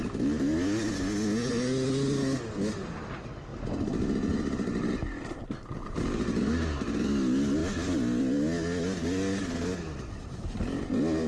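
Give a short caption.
Yamaha YZ250 two-stroke dirt bike engine being ridden hard, revving up and dropping back in pitch again and again with the throttle.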